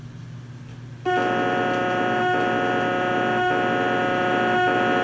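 A steady, horn-like moaning tone from a faulty VHS tape's soundtrack, played through a TV speaker. It starts about a second in and holds, its lower part dipping briefly about once a second, over a low steady electrical hum.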